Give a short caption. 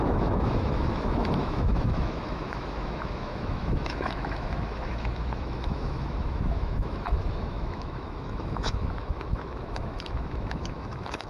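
Wind buffeting the microphone in heavy rain, with scattered small sharp taps, while a wet magnet-fishing rope is hauled in by hand.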